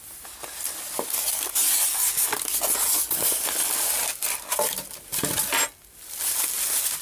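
Bubble wrap and plastic packaging crinkling and rustling as it is handled at a styrofoam box, with many sharp crackles and clicks; a short lull about six seconds in.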